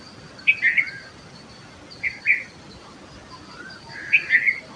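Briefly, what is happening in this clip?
Red-vented bulbul calling.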